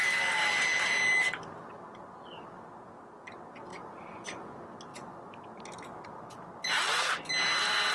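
Electric screwdriver whining in two short runs, each about a second and a half, the second broken by a brief stop, as it drives Phillips screws that fasten the motor plate to the gearbox housing. Faint small clicks between the runs.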